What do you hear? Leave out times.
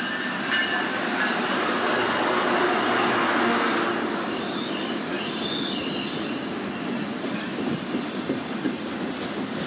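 Freight train of auto-rack cars rolling past close by, its wheels clattering over the rails with thin steady squeal tones.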